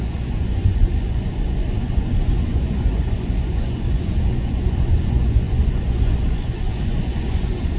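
Cabin noise of a car driving on a wet highway: a steady low rumble of engine and tyres on wet road. A single brief click sounds near the end.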